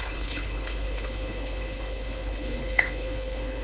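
Hot oil sizzling and bubbling around a breadcrumb-coated bread roll shallow-frying in a pan, with one sharp pop about three seconds in.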